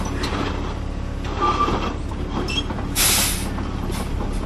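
Heavy diesel engines running steadily, with a brief squeal about one and a half seconds in and a short, loud hiss of released air, like an air brake, a little past three seconds.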